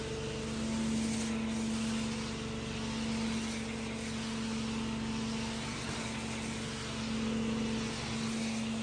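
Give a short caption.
Carpet-cleaning extraction machine running, its vacuum motor giving a steady humming drone with hiss.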